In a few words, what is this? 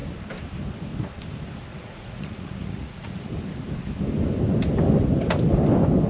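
lake ice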